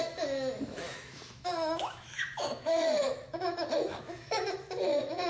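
High-pitched laughter in several bursts, with short breaks between them.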